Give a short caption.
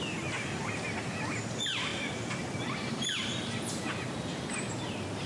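Several wild songbirds chirping and calling over a steady background hiss.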